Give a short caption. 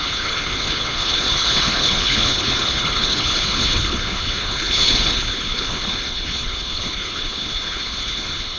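Sea surf washing and breaking over shoreline rocks: a steady hiss of water that swells and eases.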